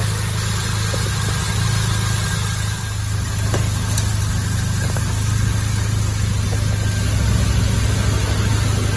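Peugeot 206 engine idling steadily while it warms up after a coolant refill. A couple of faint clicks come about three and a half seconds in.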